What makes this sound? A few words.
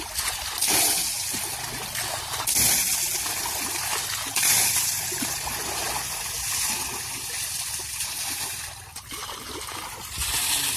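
water splashing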